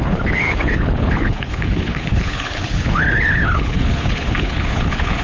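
Wind buffeting a GoPro microphone on a moving mountain bike, with a steady low rumble and small rattling clicks from the bike. A few short high squeals cut through, the longest a rising-then-falling squeal about three seconds in.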